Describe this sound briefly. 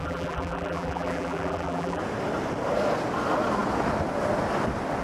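Wind rushing over the microphone and the wash of surf around a jet ski riding through waves, with the engine note faintly rising and falling under the noise.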